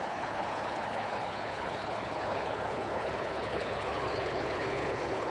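Steady outdoor background rush with no distinct events, and a few faint, short high chirps over it.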